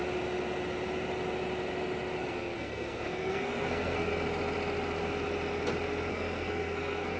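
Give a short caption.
Tractor engine running under load while towing a heavy bus on a chain.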